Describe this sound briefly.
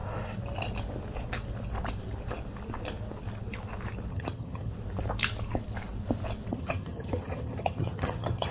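Close-miked eating sounds: a man chewing mouthfuls of rice, butter chicken and fried chicken eaten by hand, with irregular sharp clicks and crunchy bites between the chews.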